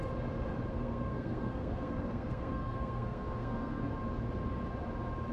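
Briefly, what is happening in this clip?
Steady hum and rumble of a Shinkansen bullet train, with a few steady whining tones above it.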